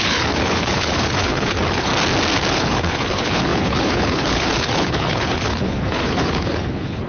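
Two high-rise towers collapsing in a controlled explosive demolition: a loud, continuous rumble of falling concrete and debris with heavy noise on the microphone. Near the end the hiss thins out and the rumble carries on.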